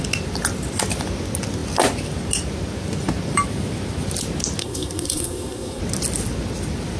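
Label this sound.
slime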